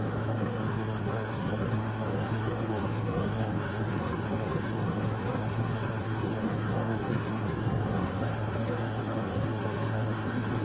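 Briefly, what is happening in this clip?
Steady cockpit noise of a Cessna Citation Mustang in flight: a constant low hum and rush of airflow from its twin Pratt & Whitney PW615F turbofans, with a few steady high whining tones on top.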